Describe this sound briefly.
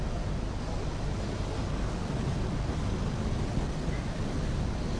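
Lisbon Tram 28 electric tram running along a street, heard from aboard: a steady, unbroken low rumble.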